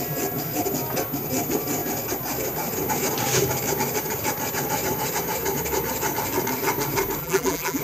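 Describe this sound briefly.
A spoon scraping and stirring orange pulp around a strainer in quick rubbing strokes, pushing the juice through.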